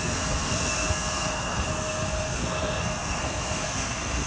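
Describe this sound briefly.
Airliner engines running: a loud, steady rush of engine noise with two constant whining tones through it.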